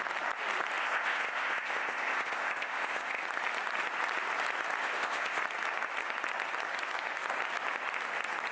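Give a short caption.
Audience applauding.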